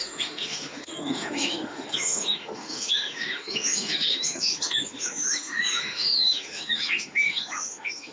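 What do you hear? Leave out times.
Many small songbirds chirping together in a dense, continuous chorus of short high chirps and quick down-sweeping notes.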